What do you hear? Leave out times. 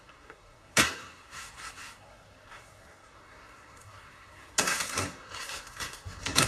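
Meat cleaver chopping a raw chicken thigh into pieces.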